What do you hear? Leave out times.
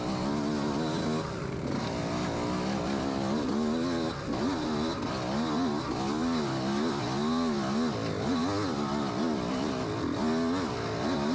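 Dirt bike engine revving up and down over and over while being ridden on a trail.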